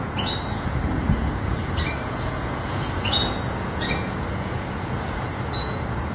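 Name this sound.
pintagol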